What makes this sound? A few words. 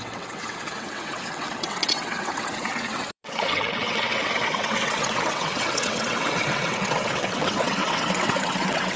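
stream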